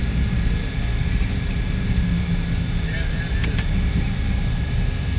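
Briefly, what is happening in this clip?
Cockpit noise of a Cessna Citation V jet taxiing: the steady whine of its turbofan engines over a low rumble.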